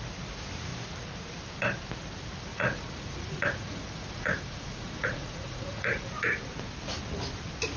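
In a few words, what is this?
cake server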